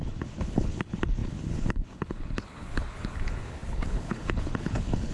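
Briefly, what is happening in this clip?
A GoPro clipped to a backpack chest strap jostles with each walking step, giving a low rubbing rumble like wind on the microphone.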